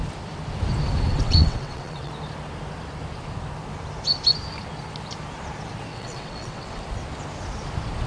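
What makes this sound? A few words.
bird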